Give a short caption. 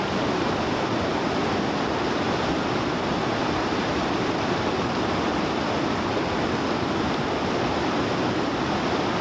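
Water of a rocky mountain stream rushing steadily over boulders.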